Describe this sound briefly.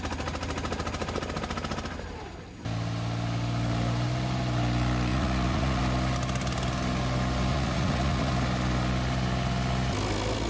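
Mini tractor diesel engines running hard under load, a steady clattering drone as a VST Shakti VT 224 1D pulls a mud-stuck Escorts Steeltrac 15 on a tow strap.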